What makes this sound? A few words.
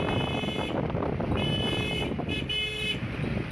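car horn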